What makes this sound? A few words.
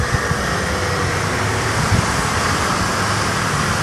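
road traffic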